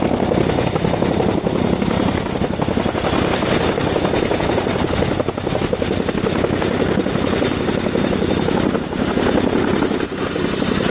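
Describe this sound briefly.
CH-47 Chinook's tandem rotors and twin turboshaft engines running, with a steady high turbine whine.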